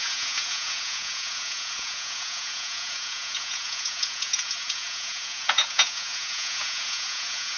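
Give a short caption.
Minced pork sizzling as it fries in a pan, stirred with a wooden spatula, with a few sharp clicks as it is stirred.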